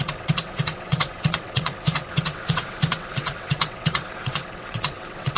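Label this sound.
computer keyboard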